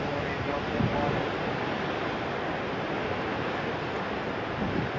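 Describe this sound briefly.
Steady wash of breaking ocean surf with wind on the microphone, and faint distant voices now and then.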